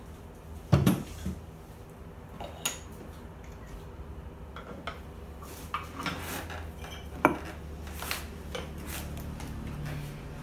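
Small Yixing clay teapots and porcelain tea cups clinking and knocking against each other and the tea tray as they are handled, over a low steady hum. A sharp knock about half a second in is the loudest, with scattered lighter clinks after it.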